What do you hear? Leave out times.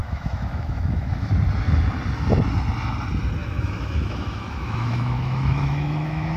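Motorcycle engine running out on the lake ice.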